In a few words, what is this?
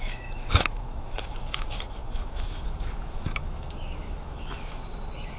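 garden trowel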